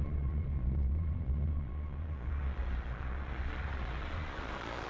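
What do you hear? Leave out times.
Airbus A380's four Rolls-Royce Trent 970 jet engines at takeoff thrust during the takeoff roll.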